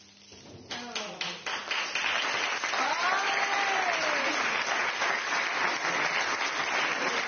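Applause from the children and audience: a few separate claps about half a second in build quickly into steady applause. One drawn-out voice calls out over it, rising and then falling, about two and a half seconds in.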